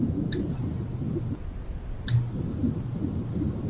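Two faint, sharp clicks about two seconds apart, from someone working a computer, over a low steady hum.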